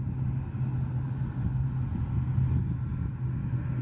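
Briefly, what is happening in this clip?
Boeing 737 MAX 8's CFM LEAP-1B turbofans at takeoff thrust as the jet rolls down a wet runway, lifts off and climbs away.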